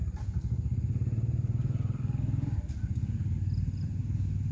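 A small engine running steadily, heard as an even low hum.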